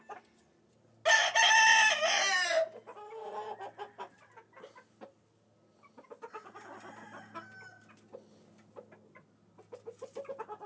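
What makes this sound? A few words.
rooster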